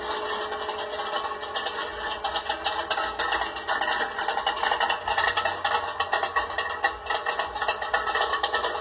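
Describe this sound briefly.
The 1954 Chevrolet Gasser's bored-out 454 big-block V8 running, a rough, rattly engine sound.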